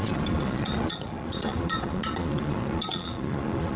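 Metal spoon clinking against the side of a glass measuring cup while stirring dry flour and seasonings together: a quick, uneven series of clinks that stops about three seconds in.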